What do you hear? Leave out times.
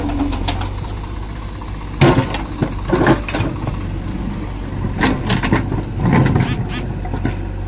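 Diesel engines of a backhoe loader and a farm tractor running steadily, with repeated clattering and thudding of rocks as the backhoe bucket scrapes up stones and dumps them into the tractor's trolley. The impacts come in clusters.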